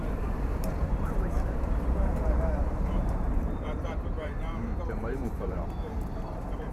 Villanova de Gaia, Porto, cafè
take a coffee
Vila Nova de Gaia, Portugal, 28 July 2010